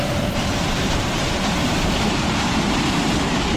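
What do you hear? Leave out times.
Combine harvester running while harvesting corn, heard from outside the machine: a steady, loud mechanical drone with a faint steady whine.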